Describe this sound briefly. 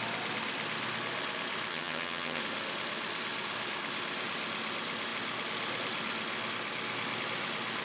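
2006 Nissan Altima's 2.5-litre four-cylinder engine idling steadily with all four cylinders firing, now that a replacement ignition coil is on cylinder four.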